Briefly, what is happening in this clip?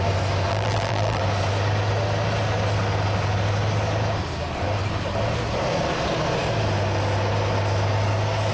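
A six-wheel-drive off-road trial truck's engine labouring on a steep climb.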